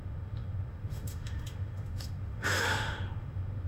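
A woman's sigh: one breathy exhale of about half a second near the end, after a few faint clicks, over a low steady hum.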